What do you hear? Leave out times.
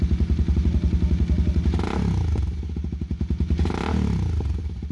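Honda CBR250R's single-cylinder engine, breathing through a Yoshimura R77 carbon full-system exhaust, catches and idles with a fast, even pulse.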